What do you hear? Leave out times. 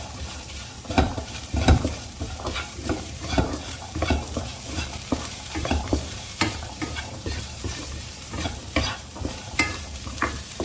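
Wooden spatula stirring cooked chickpeas and sliced onion in a nonstick pan, with irregular scraping and knocking strokes against the pan over a steady sizzle of frying in oil.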